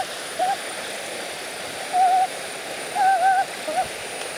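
A bird calling over and over with short, wavering hoots, some single and some run together in pairs, against a steady background hiss.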